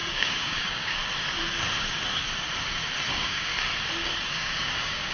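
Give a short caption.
1/8-scale electric RC buggies racing around a dirt track: a steady high hiss of brushless motors and tyres.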